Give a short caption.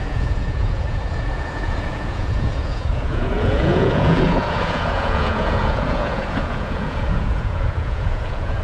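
Wind buffeting the microphone as a steady low rumble over outdoor beach ambience.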